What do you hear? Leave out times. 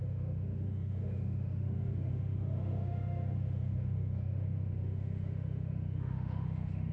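A car engine idling, a steady low drone that swells a little.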